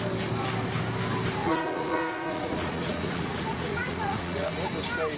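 Union Pacific 844's passenger train rolling past with a steady drone, then a train whistle blast about a second long, about two seconds in.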